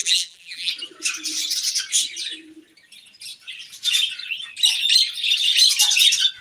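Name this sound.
budgerigar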